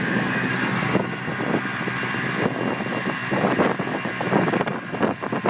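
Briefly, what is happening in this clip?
Lynx Rave 670 snowcross snowmobile's two-stroke engine running under way.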